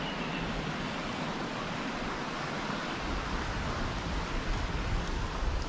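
Steady rush of a waterfall's falling water, with a low rumble joining about halfway through.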